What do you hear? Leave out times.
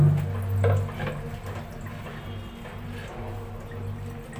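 Water dripping and trickling off a soaked chicken into a stainless steel sink.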